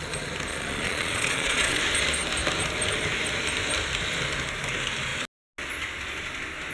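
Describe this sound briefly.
Model train running on the layout track: its wheels click and rattle over the rails.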